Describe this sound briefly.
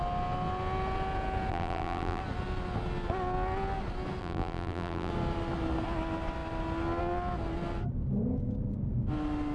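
A performance engine held at high revs under hard running, its pitch drifting slowly up and down, over a steady rush of wind.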